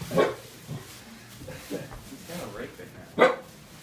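A small curly-coated dog barking a few times at the Elmo costume head on the floor, with short separate barks, the loudest near the end.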